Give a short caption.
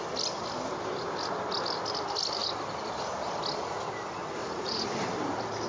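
Bumblebees buzzing faintly as they forage on lavender flowers.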